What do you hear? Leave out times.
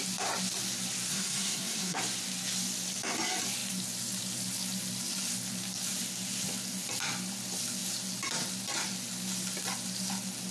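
Julienned carrots, cauliflower and onion sizzling in hot oil in a pan while a slotted metal spatula stirs them, with irregular clicks and scrapes of the spatula against the pan. A steady low hum runs underneath.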